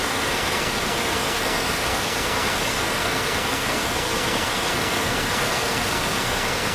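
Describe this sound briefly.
Steady loud hiss of static with a few faint steady tones under it, unchanging throughout, with no speech or other events.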